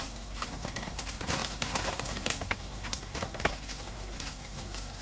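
Mini excavator bucket breaking into a beaver dam of packed sticks and mud: branches cracking and snapping in quick, irregular bursts, the first sharp snap right at the start. Underneath is the steady low running of the excavator's engine.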